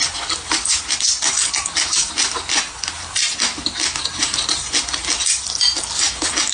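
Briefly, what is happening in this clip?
Close-up eating sounds: chewing of mouthfuls of food, with wooden chopsticks clicking and scraping against a ceramic plate, many small irregular clicks throughout.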